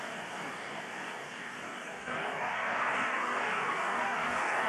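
English Electric Class 50 diesel locomotive, with its 16-cylinder English Electric engine, approaching at speed with a passenger train. The sound jumps up sharply a little under halfway through and then keeps growing louder as the train nears, with a steady engine note under the rush of noise.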